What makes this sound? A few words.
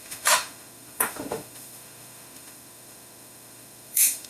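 hand tools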